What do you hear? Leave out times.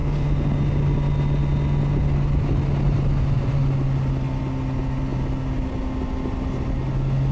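Kawasaki Versys 1000 SE's liquid-cooled inline-four engine running at a steady cruising pace under heavy wind and road rush.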